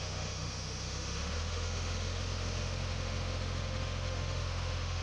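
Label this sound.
backhoe engine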